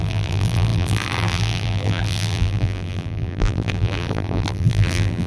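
Cove dishwasher filling with water at the start of a cycle: a steady low hum that fades about two and a half seconds in, with a brief hiss about half a second in, then a few sharp clicks and knocks.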